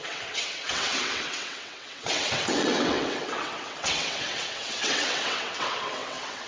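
Armoured fencers colliding and grappling: a series of thuds and clattering knocks of armour and bodies, with the loudest thud a little under three seconds in, each echoing in a large hall.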